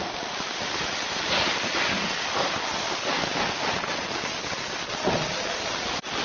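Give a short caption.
Steady loud hiss with a few soft knocks and scrapes as laminate floor planks are pushed and fitted together on foam underlay.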